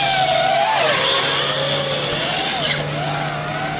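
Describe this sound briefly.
Whine of the small electric motors and propellers of an FPV quadcopter and a radio-controlled plane in flight, its pitch wandering up and down with throttle.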